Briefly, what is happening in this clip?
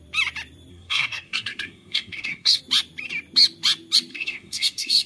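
Caged long-tailed shrike (cendet) singing a fast, nearly unbroken run of short chirping and squeaky notes, packed with mimicked snatches of other birds' songs (isian).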